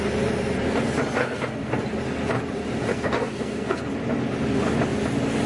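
Crawler excavator's diesel engine running steadily under working load as the bucket digs into and lifts wet soil, with a run of short clanks and knocks from the bucket and linkage through the first few seconds.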